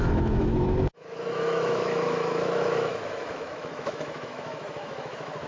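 Loud motorcycle road and engine noise that cuts off suddenly about half a second in. Then a motorcycle engine runs at low speed through city traffic, its note dropping away about two seconds later.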